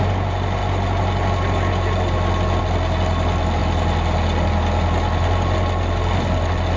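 Backhoe's diesel engine running at a steady speed while driving, heard up close from the hood beside the exhaust stack: a loud, even low hum that does not change.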